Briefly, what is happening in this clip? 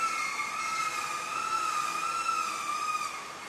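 Freight train's boxcars and autorack cars rolling past with a continuous high-pitched squeal from steel wheels on the rails, the pitch wavering up and down.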